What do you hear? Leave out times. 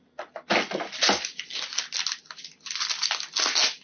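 Product packaging being opened by hand.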